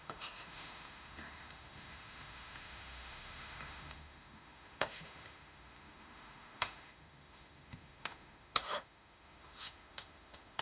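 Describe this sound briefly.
Oyster sauce with garlic and onion sizzling steadily in a wok as it simmers down to thicken.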